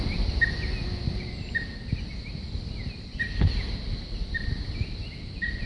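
Otters chirping: short, high chirps repeated about once a second, with fainter chirps among them. A single sharp knock about three and a half seconds in.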